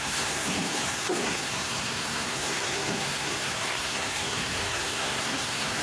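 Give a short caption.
Shrimp, garlic, shallots and chili sizzling steadily in a little water in a pan, stirred with a silicone spatula that scrapes and taps softly.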